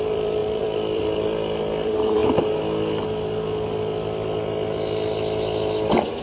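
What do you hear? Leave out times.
Automatic dog ball launcher's motor running with a steady whine, with a few light knocks.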